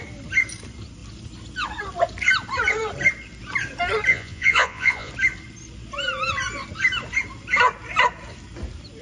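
American pit bull terrier yipping and whining, eager for a rope toy. Short high yips come about three a second at the start and again near the end, with longer whines in the middle that bend up and down in pitch.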